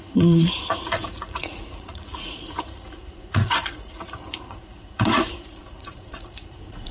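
Dressed spinach being tossed by hand in a stainless-steel tray: soft wet squelches and small clicks, with two sharper knocks about three and a half and five seconds in.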